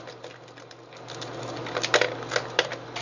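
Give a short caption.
Small pieces of lava rock dropped by hand into a small plastic water bottle, each landing with a light click.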